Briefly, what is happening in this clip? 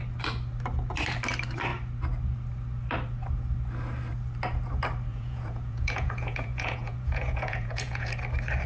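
Wooden toy coffee-maker pieces clicking and knocking as they are handled: coffee pods, cups and spoons set down on the table and fitted into the toy machine, in scattered clusters of sharp taps.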